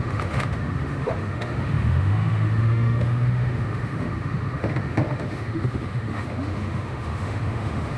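Steady low engine hum with a few sharp clinks of ice being scooped into a plastic cup.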